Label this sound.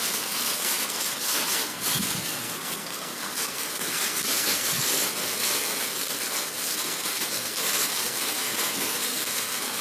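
gift bag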